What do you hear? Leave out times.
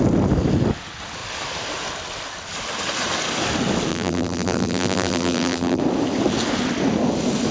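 Small waves washing over a pebble shore, with wind rumbling on the microphone.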